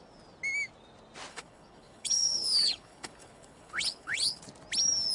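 A sheepdog handler's whistle commands to a working sheepdog: a run of sharp, high whistles, each rising quickly and then sliding down, the last one held longest, directing the dog as it brings the sheep.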